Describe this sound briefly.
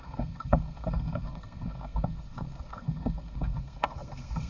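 Choppy water slapping against the hull of a Hobie Adventure Island trimaran kayak: a constant low rumble with frequent small, irregular knocks.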